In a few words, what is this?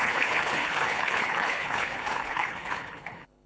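applause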